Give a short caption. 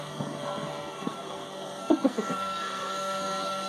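iRobot Roomba robot vacuum running on carpet, a steady motor and brush hum.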